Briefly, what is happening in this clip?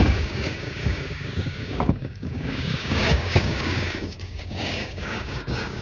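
Rustling, scraping and handling knocks of a Toyota Camry's carpeted rear parcel-shelf trim panel being lifted off the rear deck, over a low steady background rumble.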